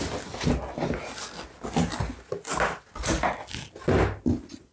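Cardboard boxes being handled: a sneaker shoebox scraped and lifted out of a large shipping carton, with irregular rustles and knocks, the loudest about four seconds in.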